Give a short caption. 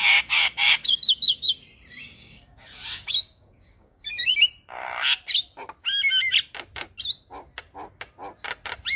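Javan myna singing.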